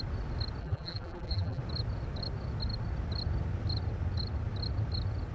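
A cricket chirping steadily, about two short chirps a second, over a low steady background rumble.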